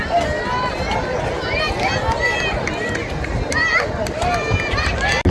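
Overlapping chatter of many people talking at once, none of it clear. Near the end comes a sudden loud, low rumble lasting about half a second.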